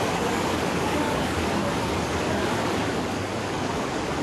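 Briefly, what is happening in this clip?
The Aare river rushing through a narrow rock gorge.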